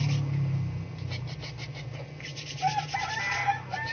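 Quick rhythmic rubbing of oily hands on skin as baby oil is spread on an infant. Near the end come two short, high, arching vocal calls.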